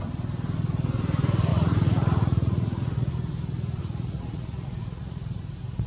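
A motor vehicle's engine passing by, growing louder to a peak about one and a half seconds in and then slowly fading.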